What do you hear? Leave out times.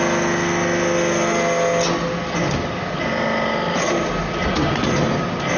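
Hydraulic briquetting press for metal chips working through its pressing cycle.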